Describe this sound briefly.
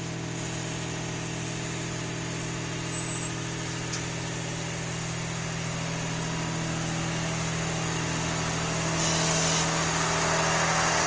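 Slovenian Railways class 713 diesel multiple unit's engine idling steadily.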